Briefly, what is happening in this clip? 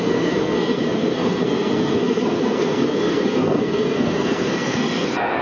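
Military jet engines running on a flightline.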